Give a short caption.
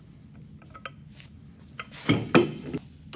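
Metal tools and parts clinking and clanking on a steel bench vise.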